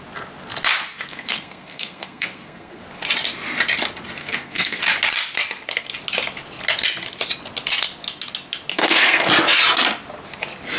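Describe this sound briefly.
Plastic casing of a laptop battery pack being pried apart with a thin tool: a run of sharp, irregular clicks and snaps as the case's seams give way.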